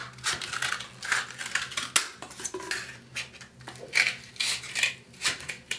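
Kitchen scissors cutting through a cardboard toilet paper tube: a series of short snips and crunches, about two a second, with the metal blades clicking as they close.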